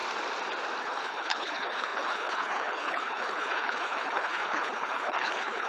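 Creek water rushing steadily over a shallow, rocky riffle.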